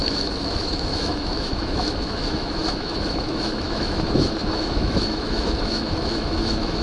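Wind buffeting the camera microphone over the rumble of mountain bike tyres rolling on tarmac, with a faint steady high whine.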